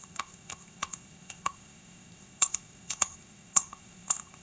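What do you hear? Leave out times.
Steady low electrical hum.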